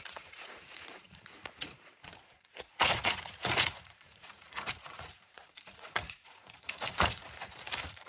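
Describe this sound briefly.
A string of irregular sharp knocks and cracking impacts.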